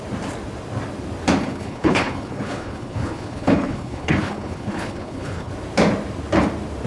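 Feet stepping up onto and down off a low exercise step at a steady pace: a louder pair of footfalls about every two seconds, with softer steps in between.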